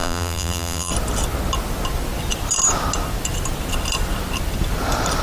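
Light scattered clicks and clinks of M5 cap screws being fitted through the holes of a metal carriage plate, with a couple of louder clinks about three and four seconds in.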